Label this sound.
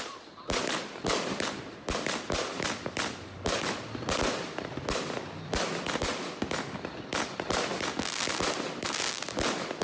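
fireworks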